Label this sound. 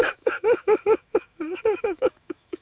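crying man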